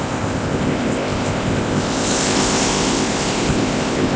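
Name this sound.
wind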